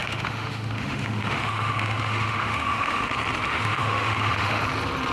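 Bicycle tyres rolling on a gravel road: a steady rushing crunch with scattered small clicks of stones. A faint steady whine comes in about a second in.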